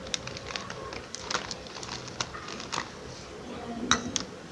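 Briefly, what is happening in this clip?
Thin plastic bag crinkling and rustling, with scattered light taps and clicks, as flour is tipped from a bowl into it and the bag is handled.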